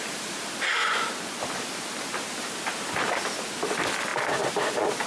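One short sniff about a second in, then soft, irregular footsteps on a wooden stage floor from about three seconds in.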